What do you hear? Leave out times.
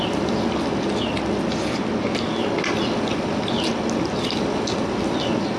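Close-miked eating: wet mouth and finger sounds as a person tears meat from a curried chicken leg and bites into it.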